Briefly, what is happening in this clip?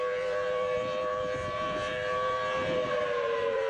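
Outdoor civil defense warning siren sounding its wail, several tones together: it starts abruptly, rises to a steady pitch.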